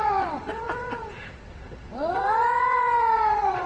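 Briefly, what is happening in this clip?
Domestic cats caterwauling in a standoff.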